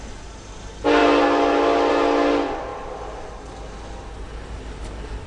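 Union Pacific EMD SD70ACE locomotive's air horn sounding one long chord-like blast of about a second and a half, heard over a steady low rumble, as the train approaches a grade crossing.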